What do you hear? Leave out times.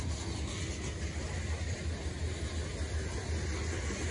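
Freight train of covered hopper cars rolling past: a steady low rumble of steel wheels on the rails.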